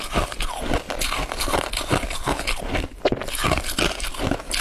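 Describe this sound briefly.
Freezer frost being bitten and chewed close to the microphone.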